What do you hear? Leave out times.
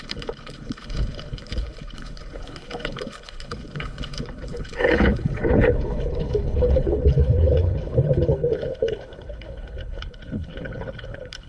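Underwater ambience heard through a submerged camera: a steady hiss of water full of fine crackling clicks.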